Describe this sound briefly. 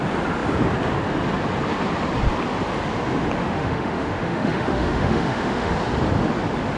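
Gulf of Mexico surf washing up a shallow sand beach.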